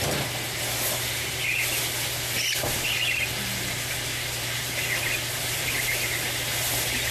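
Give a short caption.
Young parrot chick chirping in short, high, scattered calls over a steady low hum.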